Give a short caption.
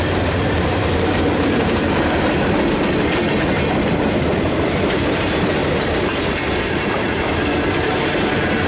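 Freight train passing close by.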